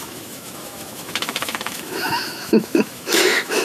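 A quick run of soft ticking sounds from a small dog moving in the snow, about a second in, then a person laughing twice near the end.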